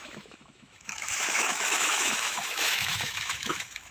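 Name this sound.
water splashing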